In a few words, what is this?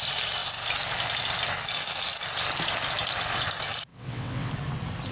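frying oil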